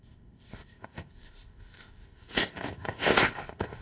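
Paper mailing envelope being torn open: faint paper handling at first, then from about two and a half seconds in, a run of loud ripping.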